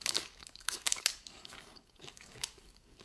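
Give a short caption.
Close, faint chewing of a Nestlé Lion chocolate bar (wafer, caramel and crisped cereal): many small irregular crunches.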